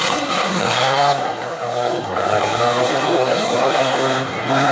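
Ford Ranger-bodied tough truck's engine revving hard on a dirt race track. Its pitch climbs, drops off and climbs again, with one dip about two seconds in and another near the end.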